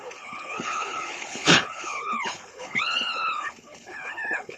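A dog's high-pitched whining cries, about four of them, each bending up and then down. A sharp knock about a third of the way in is the loudest sound.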